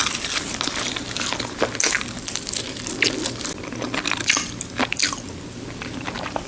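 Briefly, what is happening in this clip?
Close-miked biting and chewing of crispy garlic fried chicken, the battered crust crunching in many sharp cracks.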